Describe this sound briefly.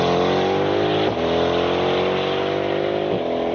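Mercedes-AMG GT R Pro's twin-turbo V8 through a loud aftermarket Fi exhaust. It rumbles at low revs.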